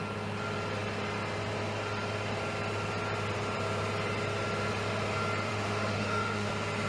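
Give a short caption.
Case IH 6.7L six-cylinder turbo diesel engine of a Case IH Magnum 190 tractor running steadily at an even speed, growing gradually louder over the stretch.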